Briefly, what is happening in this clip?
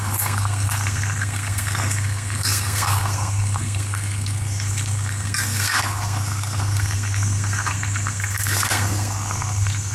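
Beef and potato curry bubbling in a wok on the stove over a steady low hum.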